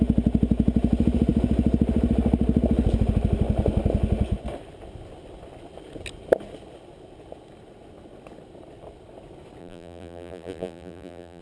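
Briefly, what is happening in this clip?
Suzuki DR-Z400's single-cylinder four-stroke engine running steadily at a constant pace on a dirt trail.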